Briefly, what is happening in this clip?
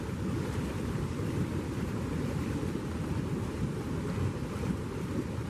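Hot tub jets churning the water: a steady rushing, bubbling noise with a heavy low rumble.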